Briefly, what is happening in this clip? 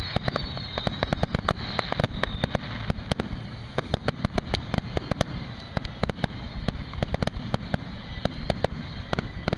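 Fireworks display.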